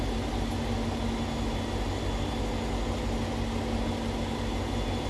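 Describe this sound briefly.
A large engine idling steadily, an even, unchanging drone with a constant hum in it.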